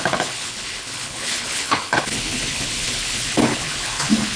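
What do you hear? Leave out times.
Beef and cauliflower sizzling as they stir-fry in oil in a nonstick frying pan.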